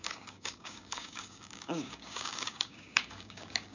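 Packaging of a brush-on nail glue being handled and pulled at, giving a run of small clicks and rustles.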